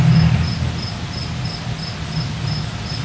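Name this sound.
insect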